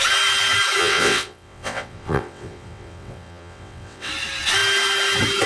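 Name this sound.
cordless drill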